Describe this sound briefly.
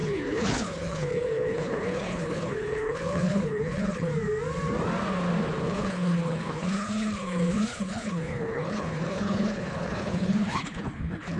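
Brushless motors and propellers of an iFlight Nazgul Evoque F5 5-inch FPV quadcopter whining, the pitch constantly swooping up and down as the throttle is worked through freestyle moves.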